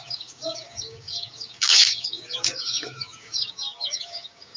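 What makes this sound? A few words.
adhesive tape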